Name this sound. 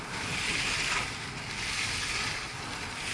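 skis on snow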